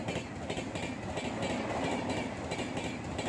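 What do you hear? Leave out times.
An Indian Railways express train's horn sounds long and loud as the train approaches.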